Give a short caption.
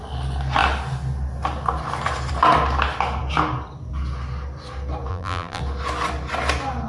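Plastic toy backhoe loader handled and turned over by hands: irregular rubbing and scraping of plastic with scattered clicks.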